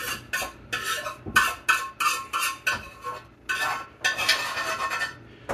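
A spoon scraping thick gravy out of a skillet into a bowl, in quick repeated strokes about three a second, with a short pause near the end.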